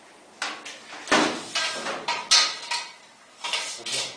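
A hammer tapping a metal guide rail into position against a wall: about five sharp knocks at uneven intervals, each with a short ring.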